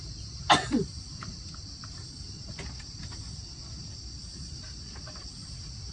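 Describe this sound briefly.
Steady, high-pitched chorus of insects shrilling.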